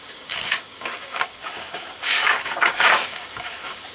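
Page of a hardcover picture book being turned by hand: soft paper rustles and a longer sliding swish near the middle as the page goes over.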